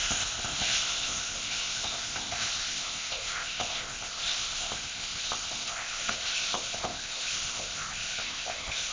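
Beef cubes sizzling in hot oil in a metal pot as they brown over high heat, stirred with a wooden spoon. Scattered small ticks and pops run through the steady hiss.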